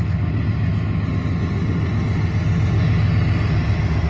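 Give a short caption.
A freight consist of three diesel-electric locomotives, a GE ES44AC and two EMD SD70ACe units, passing close by at low speed with their engines running in a steady heavy rumble.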